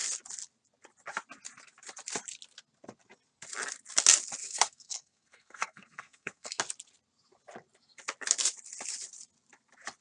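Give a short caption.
Foil wrappers of trading-card packs crinkling and tearing by hand in irregular bursts of crackly rustle.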